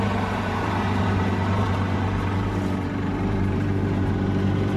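Walk-behind gas lawn mower engine running at a steady speed while it is pushed across grass.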